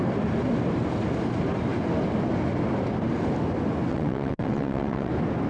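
Steady, loud rumbling noise with no clear pitch or beat, cut off for an instant a little under four and a half seconds in.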